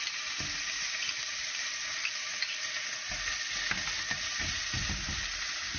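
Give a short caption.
Chopped onion sizzling steadily in hot olive oil in a pot, stirred with a metal spoon.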